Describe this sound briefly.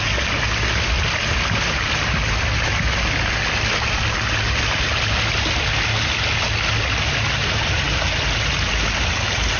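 Water trickling and splashing steadily from a backyard koi pond's waterfall.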